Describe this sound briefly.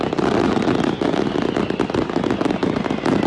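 Fireworks display: a dense, continuous barrage of bangs and crackling.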